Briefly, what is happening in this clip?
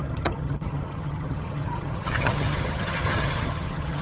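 Outdoor river ambience: a steady low rumble of wind and water on the microphone, with two stretches of hissing gusts and two sharp clicks.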